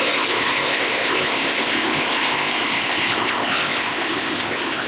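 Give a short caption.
Steady flowing water, like a nearby stream, with scattered faint clicks from hands mixing and picking up rice and boiled eggs.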